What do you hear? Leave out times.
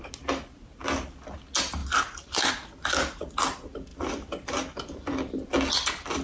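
Close-miked eating sounds: chewing and crunching with many sharp clicks and cracks from handling and breaking braised crab shells.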